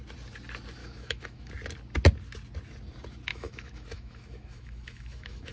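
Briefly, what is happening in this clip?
Handling noise from fitting a clip-in helmet liner suspension into a steel helmet shell: scattered clicks, light knocks and rustling of webbing as its clips are pushed onto the studs inside the shell.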